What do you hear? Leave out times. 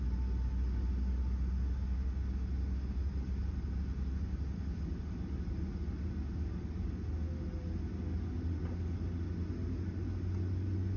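Cabin noise of a Boeing 737-700 taxiing, its CFM56-7B engines running at low power: a steady low rumble and hum.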